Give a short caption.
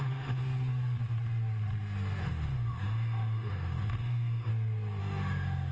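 Suzuki SV650's V-twin engine under load, heard from on the bike.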